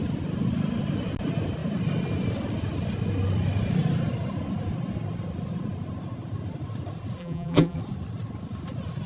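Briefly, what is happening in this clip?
Low rumble of road traffic passing, swelling and fading.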